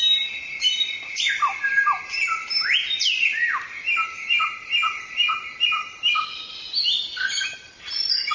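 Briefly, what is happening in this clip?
Samyong (golden whistler) singing energetically: a dense, unbroken run of clear whistles, steep downward-sweeping notes and quick chattering trills.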